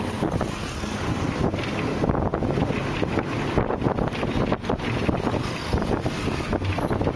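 Wind buffeting the microphone over the running noise of a moving vehicle, a dense, steady rush without a break.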